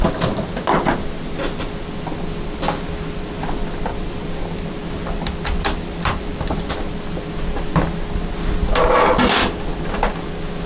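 Scattered clicks and light knocks from handling a laptop on a workbench, with a louder, denser clatter about nine seconds in.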